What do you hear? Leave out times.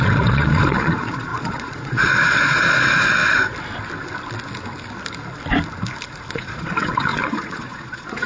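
Scuba diver breathing through a regulator underwater.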